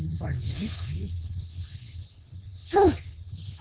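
A steady, high-pitched drone of insects, with low voices in the first second and a short, loud vocal exclamation about three seconds in.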